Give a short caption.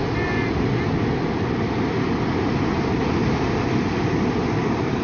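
Ocean surf washing up and draining back over a sand beach, a steady rush with wind rumbling on the microphone.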